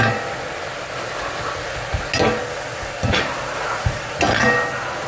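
Metal spoon knocking against the side of a cooking pot while stirring, each knock ringing briefly. The knocks come a few seconds apart at first, then faster and with longer ringing near the end.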